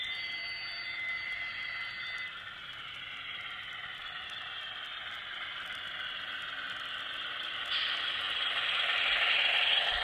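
Onboard Paragon 2 sound decoder of a Broadway Limited HO scale Baldwin Centipede diesel model, playing its engine sound through a small speaker in the locomotive while it runs, with its wheels rolling on the rails. The sound is thin and tinny; a steady high tone sounds for the first couple of seconds, and it grows louder about eight seconds in as the model passes close.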